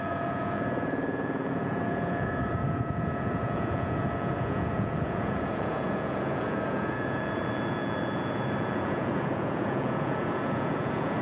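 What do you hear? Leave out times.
Cabin noise of an Aérospatiale AS350B Squirrel helicopter in flight: the steady rush of rotor and Turbomeca Arriel 1B turboshaft engine, with thin high turbine whine tones over it.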